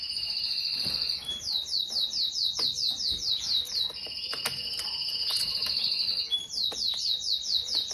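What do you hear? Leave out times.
Canary singing.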